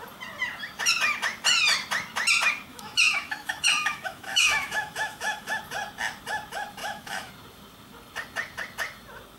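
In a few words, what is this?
parakeet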